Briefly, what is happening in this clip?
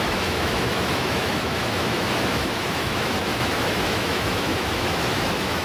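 Steady, loud rushing of a muddy river's flowing water, unbroken throughout.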